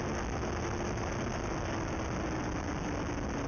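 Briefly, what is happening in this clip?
Snowmobile running along a trail: a loud, steady rush of engine and track noise, with the engine note drifting slowly up and down.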